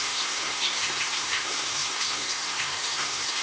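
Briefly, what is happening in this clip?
Brinjal slices deep-frying in hot oil in a metal pan: a dense crackling sizzle that slowly dies down as the slices cook.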